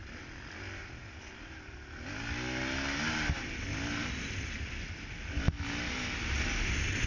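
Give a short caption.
Suzuki DR-Z400E single-cylinder four-stroke dirt bike engine under way on a trail, its pitch climbing and dropping repeatedly as the rider accelerates and shifts, with heavy wind rush over the microphone.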